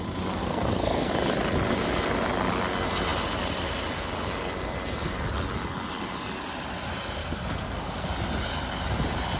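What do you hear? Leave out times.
Konner K3 amphibious helicopter running on the water, its TK-250 turbine and rotor blades spinning.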